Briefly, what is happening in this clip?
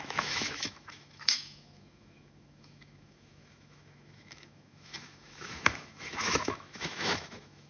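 Rustling and scraping of a cardboard box, foam inserts and a plastic bag as a twin-cylinder engine is lifted out and handled, in several irregular bursts.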